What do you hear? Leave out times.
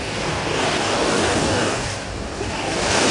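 Small sea waves breaking and washing up a sandy beach.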